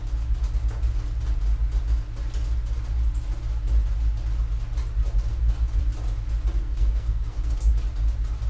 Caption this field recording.
some rain drain well with small hole, little microphones inside